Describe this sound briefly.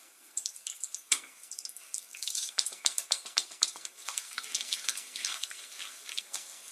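A few sharp taps and clicks.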